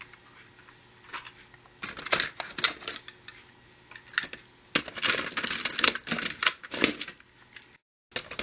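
Toy trams and buses clattering and knocking against each other as a hand rummages through a box full of them, in several irregular bursts of rattling with short quieter gaps.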